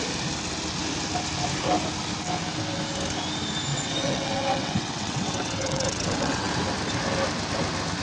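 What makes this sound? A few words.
tractor engine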